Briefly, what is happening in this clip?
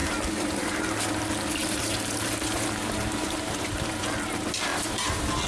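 Boondi (tiny gram-flour batter drops) sizzling steadily as they fry in a wide iron kadai of hot oil, with a few sharp metal scrapes and taps of the long perforated ladle against the pan now and then.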